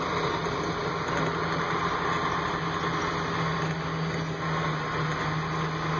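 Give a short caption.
John Deere tractor's diesel engine running steadily as the tractor drives along, heard from inside the cab.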